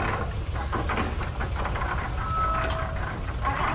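Russell steam traction engine running as it passes close by, a constant low rumble with a series of knocks and clanks from the engine and gearing. A short steady tone sounds about halfway through.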